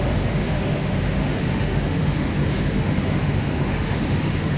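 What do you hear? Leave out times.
Steady low background rumble of a factory floor.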